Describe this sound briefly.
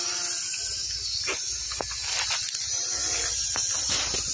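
Small toy quadcopter drone's propellers buzzing with a high whine as it flies, the pitch wavering as the motors speed up and slow down, with scattered sharp clicks.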